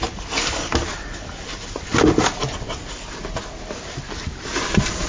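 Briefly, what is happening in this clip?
Kittens scrambling in and against a cardboard box: irregular scratching, rustling and light knocks of paws and bodies on cardboard, with paws pattering.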